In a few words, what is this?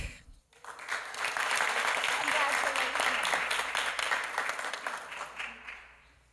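applause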